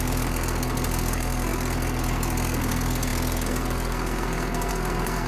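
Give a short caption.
1996 Blue Bird school bus engine idling steadily, heard from inside the cab.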